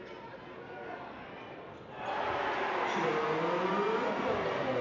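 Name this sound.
basketball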